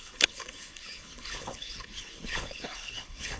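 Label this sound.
fishing lure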